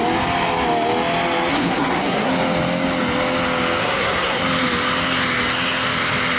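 Jeep Cherokee XJ engine held at high revs as it climbs a steep, loose dirt slope, wheels spinning. Its pitch wavers for the first second or so, then holds steady.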